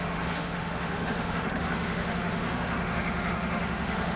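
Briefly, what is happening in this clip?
Deutz D15's air-cooled single-cylinder diesel engine running under load while pulling a plough, with an even, regular beat of firing pulses.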